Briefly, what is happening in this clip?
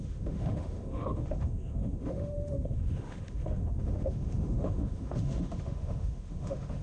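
Wind buffeting the microphone and choppy water splashing against the hull of a small fishing boat under way, a steady low rumble broken by irregular slaps.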